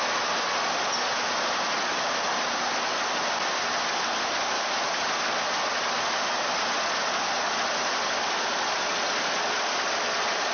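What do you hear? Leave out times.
Crawler rice combine harvester running steadily at working speed while cutting and threshing rice, a loud, even, hissing mechanical noise with no change in pitch.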